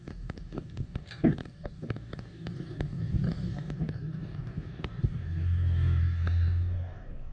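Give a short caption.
Underwater sound picked up through a waterproof camera housing: a steady low rumble with many sharp clicks and crackles.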